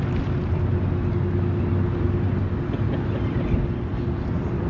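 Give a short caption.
Steady wind and moving-water noise around a small fishing boat.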